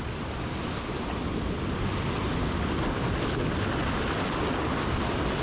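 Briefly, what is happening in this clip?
Sea swell washing against a rock ledge, with wind rumbling on the microphone; the wash swells up and fades away several times.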